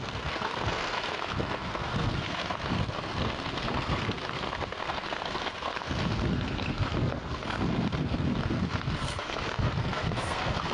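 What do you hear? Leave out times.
Grass and cedar fire burning.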